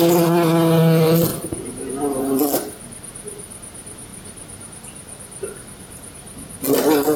Soundscapes > Nature
The Flies
🎙️ Details: A unique recording of the most annoying flies buzzing captured around an indoor light bulb. This irritating soundscape perfectly captures that maddening buzz we all know and hate - flies relentlessly circling a bright bulb in an endless, nerve-wracking loop.
insects, flies, soundscape, nature, annoying, buzzling, field-recording